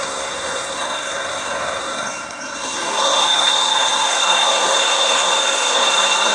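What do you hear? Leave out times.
PWM-driven DC motor whining at the switching frequency of its IGBT drive, the pitch swept up, held, brought back down and made to waver: the motor made to sing by varying the PWM frequency.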